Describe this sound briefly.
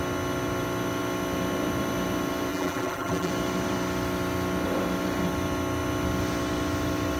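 Electric pressure washer starting up as the trigger is pulled.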